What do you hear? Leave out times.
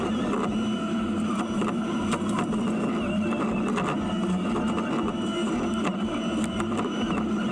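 Kubota SVL97-2 compact track loader's diesel engine running steadily under load as it drives a RUT Annihilator 60-inch disk mulcher, with a continuous fast clatter over the engine drone.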